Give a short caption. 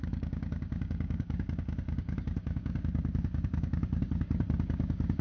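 Can-Am Renegade 650 XXC's Rotax 650 V-twin engine idling steadily through a Yoshimura aftermarket exhaust.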